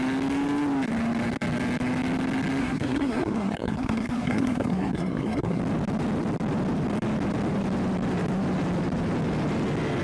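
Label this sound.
motorcycle engine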